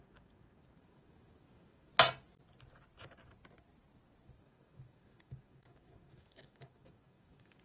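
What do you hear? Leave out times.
Scattered light metal clicks and clinks as steel tweezers pick the small planet gears out of a Makita 6270D drill's planetary gearbox and set them down, with a handful of sharper clicks among them.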